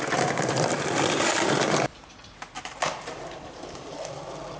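Skateboard wheels rolling on pavement, growing louder, then cutting off abruptly about two seconds in. A single sharp knock follows about a second later.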